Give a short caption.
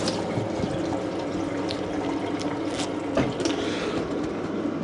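Kitchen tap running while hands are washed under it: a steady rush of water with a few light clicks and one sharper knock.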